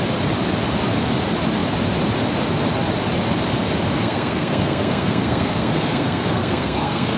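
Steady, loud rush of white water in the Niagara River's rapids and falls.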